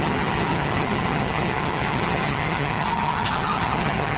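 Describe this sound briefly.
Rental kart's engine heard onboard during a race. The pitch rises and falls as it accelerates out of corners and eases off into them.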